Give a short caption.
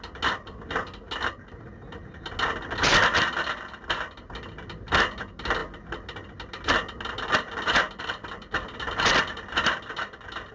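A camera rattling and knocking in a bicycle's basket as the bike is ridden.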